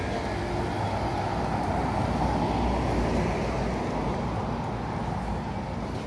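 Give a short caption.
Road traffic on the street alongside.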